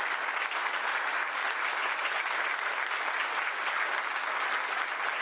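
Steady applause from a crowd, many hands clapping.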